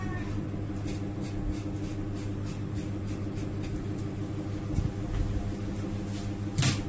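Steady low electric hum, with a brief falling tone at the very start, scattered faint clicks, and one sharp loud click near the end.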